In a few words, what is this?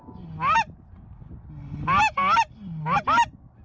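goose call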